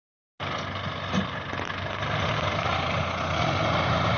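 Diesel tractor engines running together under load as a line of tractors hauls a heavily loaded sugarcane trolley. The sound starts about half a second in and grows louder from about three and a half seconds in.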